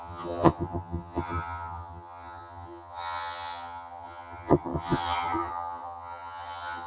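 A man straining with all his strength to bend a short steel bar by hand: forceful breaths and grunts of exertion, with two clusters of short sharp bursts, about a second in and again near five seconds, and hissing exhalations between them.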